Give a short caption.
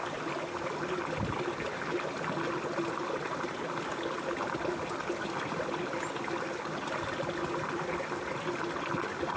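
Shallow river water running steadily over its bed.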